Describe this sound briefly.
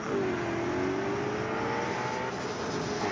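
V8 engines of a Ford Mustang 5.0 GT and a Hemi Dodge Charger at full-throttle acceleration. Engine pitch climbs and falls back with each upshift, over several runs, with a couple of sharp knocks in the later part.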